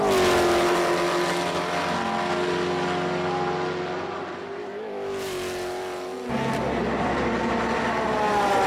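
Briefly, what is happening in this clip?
Race car engines running at speed on the circuit.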